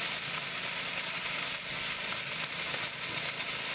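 Food frying in hot oil in a large black wok: a steady sizzle.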